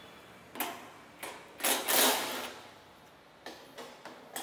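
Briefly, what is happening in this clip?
Stainless-steel sheet cover being unfastened and lifted off the side box of a cashew cutting machine. Metal clatters and scrapes in three loud spells, between them quiet. The machine is not running.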